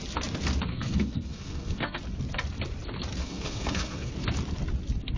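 Quarter-size hail and rain pelting a wooden deck and yard: a steady hiss of rain with many sharp, irregular clicks of hailstones striking.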